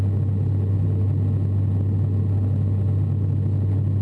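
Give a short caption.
Steady turboprop drone heard inside the cabin of an ATR 72-600 climbing after takeoff: the Pratt & Whitney PW127M engine and its six-blade propeller make a loud, low, even hum with a rushing noise above it.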